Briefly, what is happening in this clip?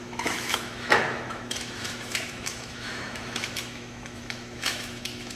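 Gloved hands handling new piston rings and their paper packaging at a bench: irregular light clicks, ticks and rustles.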